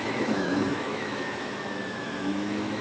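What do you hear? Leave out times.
Vacuum cleaner running steadily over a rug, its motor hum wavering in pitch.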